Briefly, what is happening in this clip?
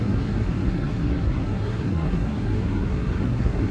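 Steady cabin noise of a jet airliner on approach: a constant low rumble of engine drone and rushing air, with faint, steady whines above it.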